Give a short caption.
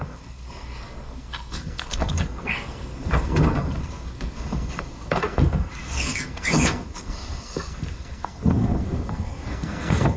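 Irregular knocks, scrapes and splashing as a plastic kayak bumps against rocks and a man climbs out of it onto them, with handling rumble on the microphone.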